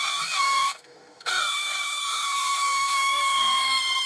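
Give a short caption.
Power drill running in three bursts.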